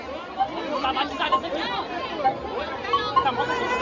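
Crowd of many people talking over each other, a mix of overlapping voices with no single speaker standing out.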